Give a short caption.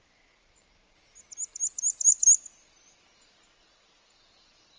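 Bay-breasted warbler singing.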